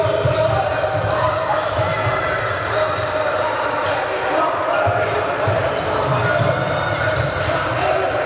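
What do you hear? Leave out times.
Basketball game sound in a large echoing sports hall: the ball bouncing on the hardwood court again and again as players dribble, with players and coaches calling out over it.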